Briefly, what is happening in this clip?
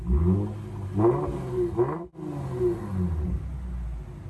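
2021 Lexus IS 350 F Sport's 3.5-litre V6, blipped up from idle about a dozen times through a Kinney's Street Demon performance exhaust with quad tips. Each rev rises sharply and falls back.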